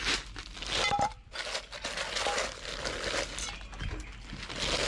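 A thin plastic bag rustling and crinkling as it is handled. A sharp metal clink with a short ring comes about a second in, and a lighter clink follows a little later.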